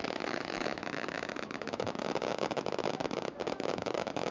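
Ground fountain fireworks spraying sparks: a steady hiss full of rapid crackles.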